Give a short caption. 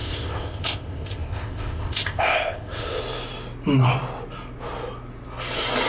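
Person eating very spicy Buldak fried noodles: chewing and heavy breaths.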